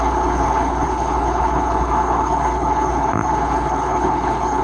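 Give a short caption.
Steady low hum and hiss of room tone with a faint constant whine, broken by a few faint isolated ticks.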